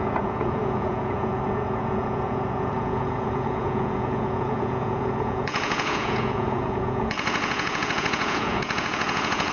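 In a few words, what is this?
machine gun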